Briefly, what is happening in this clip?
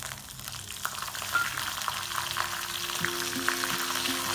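Spices, chopped onion and green chilli sizzling in hot oil in a kadai while a steel spatula stirs them.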